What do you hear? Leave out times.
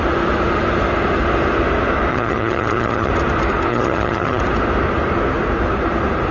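Antonov An-225 Mriya's six turbofan engines on landing approach: a steady drone with a held whine over it.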